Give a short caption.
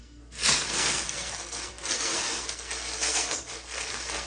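Rustling and handling noise from clothes being sorted and handled.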